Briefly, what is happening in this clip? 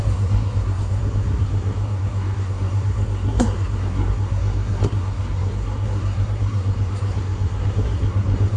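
Steady low machine hum, with a few sharp clinks.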